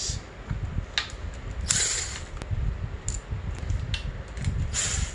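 Cordless driver spinning a 5/16 socket in short bursts while tightening the front brake line clamp bolts on a fork guard. One whirr cuts off just after the start and two brief ones follow, about two and five seconds in, with scattered clicks of metal parts and a low rumble underneath.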